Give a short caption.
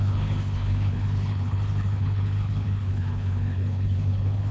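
Honda CBR650R's inline-four engine idling steadily just after starting.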